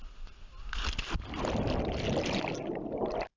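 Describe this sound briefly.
A person jumping feet-first into a small spring pool.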